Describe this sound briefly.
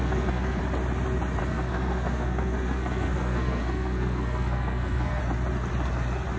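Diesel engine of earthmoving machinery running steadily at an even speed, with a low hum and a faint held tone over it.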